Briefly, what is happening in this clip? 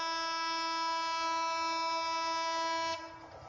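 Horn of EMD diesel locomotive 6632 blowing a long sequence as the train approaches.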